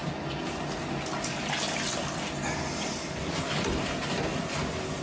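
Rubber-gloved hand wiping and scrubbing a cloth over patterned floor tiles in a few short strokes, with one sharper knock about three and a half seconds in. A steady low hum sits underneath.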